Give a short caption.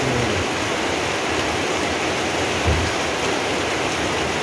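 Steady rain falling, an even hiss.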